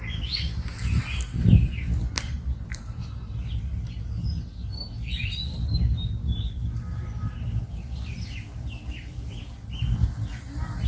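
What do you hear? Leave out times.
Small birds chirping and calling, many short chirps, with a low rumble that swells now and then.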